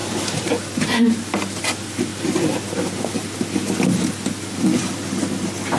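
Kittens' paws scrabbling and pattering on a cardboard box as they play, with a string of light scratches and a couple of louder knocks about half a second in and around the middle.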